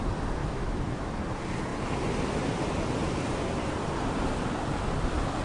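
Ocean surf breaking and washing up a sandy beach, a steady hiss of waves that swells a little about one and a half seconds in. Wind buffets the microphone with a low rumble.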